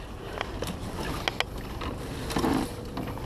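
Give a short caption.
Sit-on-top fishing kayak being forced through dense reeds with a paddle: stems swishing and scraping along the hull, with a number of sharp knocks and clicks.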